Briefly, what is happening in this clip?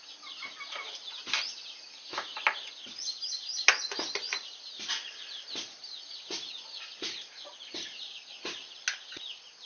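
Kitchen knife chopping pineapple on a wooden cutting board: sharp knocks at irregular intervals. Behind them, chickens cluck and a steady high-pitched chirping goes on.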